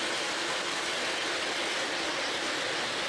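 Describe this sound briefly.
O-gauge model freight train running on three-rail track with a steady rumble and clatter.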